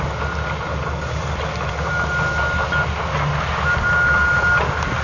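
Steady low rumble of a running vehicle engine, with a high single-pitched beep that sounds about three times, each time for nearly a second.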